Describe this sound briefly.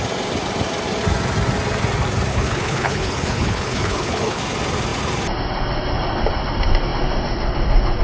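Car engine idling while the car creeps slowly forward on gritty asphalt toward water-filled balloons.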